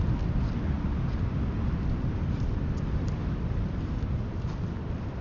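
Wind buffeting the microphone: a steady low rumble with a fast flutter.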